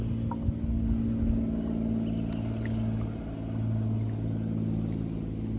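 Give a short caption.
Steady low motor hum, a few even tones held with little change, with a few faint high ticks over it.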